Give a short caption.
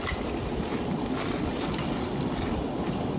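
Toy train engine and truck rolling along plastic track: a faint low rumble of wheels with a few scattered clicks.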